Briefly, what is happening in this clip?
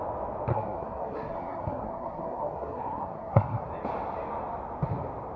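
A football being kicked during a five-a-side warm-up on an artificial-turf pitch: a handful of separate sharp thumps.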